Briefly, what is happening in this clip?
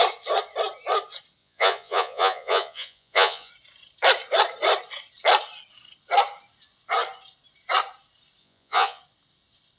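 Recorded dog barking played through a small speaker by a DFPlayer Mini MP3 module, the sound of the PIR motion alarm going off.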